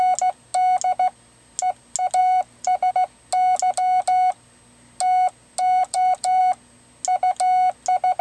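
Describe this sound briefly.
Morse code sidetone keyed by a semiautomatic bug key (the WB9LPU GoBug): a single steady beep tone switched on and off in rapid dits and dahs, sent in runs with short pauses between words. Sharp clicks mark each on and off edge.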